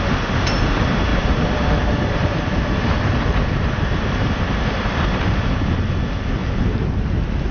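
Motorcycle riding at speed: a steady rush of wind on the helmet-camera microphone, with the bike's engine and road noise beneath it.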